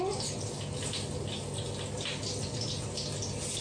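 Hotdogs frying in oil: a steady sizzle, with a few faint ticks over it.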